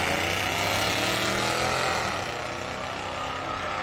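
A Studebaker Avanti and a Pontiac GTO launching side by side from the drag strip start line, their V8 engines revving hard at full throttle. The engine note climbs in pitch for about two seconds, then fades as the cars pull away down the track.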